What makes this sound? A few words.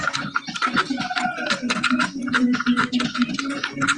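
rooster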